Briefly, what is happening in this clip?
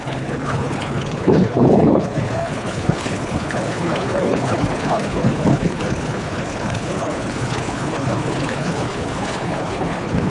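City street traffic heard from a moving bicycle: a steady low drone of vehicles.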